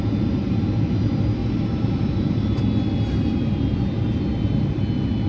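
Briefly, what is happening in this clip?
Steady roar of a Boeing 767-400's General Electric CF6-80C2 turbofans and rushing air, heard from inside the cabin, with faint high whining tones that drift slowly up and down in pitch.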